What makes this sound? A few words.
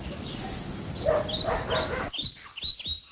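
bird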